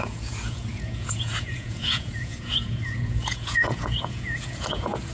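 A bird repeats a short chirp over and over, about once or twice a second. A few sharp clicks sound near the end, over a faint steady background hum.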